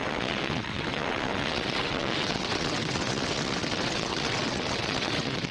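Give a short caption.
Steady wind rush and buffeting on the microphone of a camera riding on an electric Sky Hunter RC plane, mixed with its motor and propeller, as the plane finishes its takeoff roll and flies at speed.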